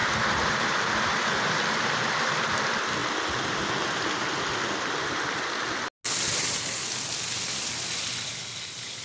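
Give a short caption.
Rain falling steadily on clay-tiled roofs, an even hiss.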